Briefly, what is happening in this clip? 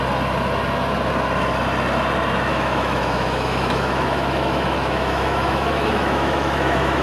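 Massey Ferguson 375 tractor's four-cylinder diesel engine running steadily under heavy load as it pulls a loaded sugarcane trolley.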